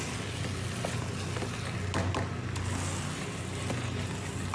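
Wooden spoon stirring and scraping rice in a non-stick pot, with two sharp knocks of the spoon, one about two seconds in and one near the end, over a steady low hum.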